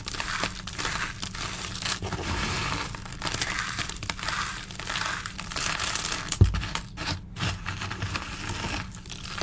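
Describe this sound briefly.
Hands crushing dried homemade chalk pieces, cornstarch and calcium-carbonate chalk mixed with crumbled dried leaves, in a plastic tub.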